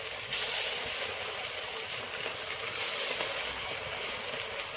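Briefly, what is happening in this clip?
Rice-batter fritters (punugulu) deep-frying in hot oil, a steady sizzle and crackle that flares up loudly several times as more batter goes into the pan.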